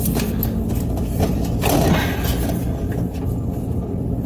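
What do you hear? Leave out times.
A tubing cutter being turned around a copper refrigerant line, its wheel scoring the pipe, with a few sharp clicks and knocks of the tool against the tubing, one louder than the rest.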